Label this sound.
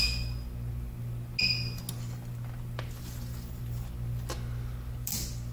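spot welder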